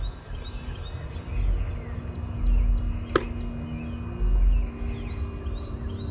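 Distant electric motors of two RC airplanes, an FMS Ranger Cessna and an E-flite Draco, droning steadily in flight; one motor's pitch rises slightly about three and a half seconds in and then holds. Birds chirp throughout, low wind thumps hit the microphone now and then, and a single sharp click comes about three seconds in.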